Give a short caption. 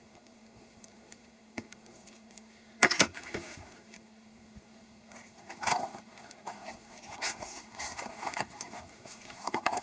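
Scattered handling noises: scrapes, knocks and rustles as the plastic quadcopter frame and the camera are moved about.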